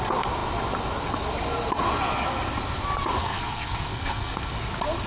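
Tennis balls struck by rackets and bouncing on a hard court: a series of sharp pops about a second apart, the loudest a little over one and a half seconds in, over a steady low background noise.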